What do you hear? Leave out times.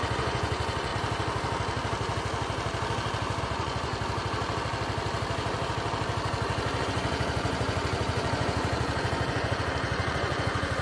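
Honda SES 125 Dylan scooter's single-cylinder four-stroke engine idling steadily.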